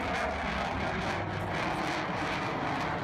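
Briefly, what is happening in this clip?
Twin jet engines of a Boeing F/A-18 Super Hornet flying a low display pass, a loud, steady rushing jet noise.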